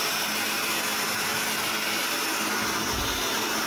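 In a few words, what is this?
vacuum cleaner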